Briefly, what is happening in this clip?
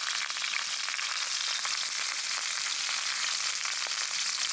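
Pieces of sea fish frying in hot oil in a frying pan: a loud, steady sizzle that starts suddenly as the fish goes into the oil.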